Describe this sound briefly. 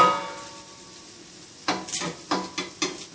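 Garlic cloves being peeled by hand over a plastic bag: dry skins crackling and the plastic rustling.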